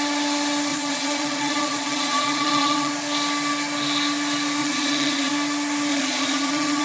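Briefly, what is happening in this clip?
CNC router spindle running steadily while its bit cuts grooves into a wooden board: a constant whine with a steady hiss of cutting.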